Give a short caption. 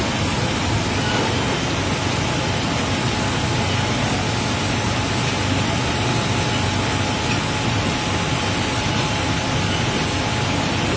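Steady loud rushing noise of aircraft ground operations, from the parked airliner and its cargo loader, with a low hum underneath and a faint steady whine through most of it.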